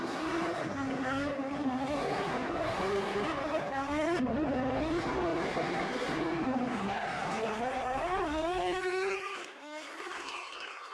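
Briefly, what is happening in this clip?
2JZ-swapped car's engine revving up and down over and over as it spins donuts, with tires screeching on concrete.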